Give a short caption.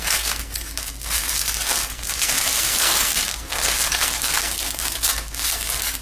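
Small plastic baggies of diamond-painting drills crinkling and rustling steadily as they are handled and sorted through.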